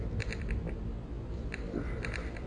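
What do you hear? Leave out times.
A baitcasting reel clicking in short quick runs while a hooked bass is fought on the rod, over a steady low rumble of wind and water on the microphone.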